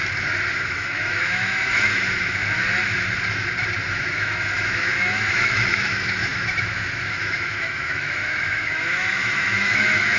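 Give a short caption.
Snowmobile running steadily at trail speed, the engine's pitch rising and falling a little with the throttle a couple of times.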